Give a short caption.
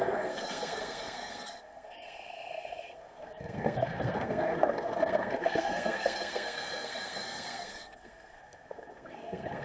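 A scuba diver breathing through a regulator underwater.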